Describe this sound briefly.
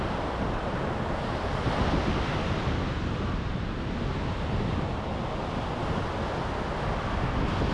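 Atlantic Ocean surf at night.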